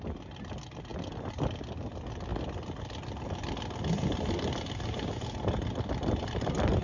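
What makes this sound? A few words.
drag car engine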